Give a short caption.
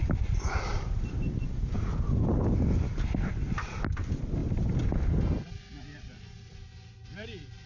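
Wind rushing over the microphone as a large steel-pipe swing arcs back and forth.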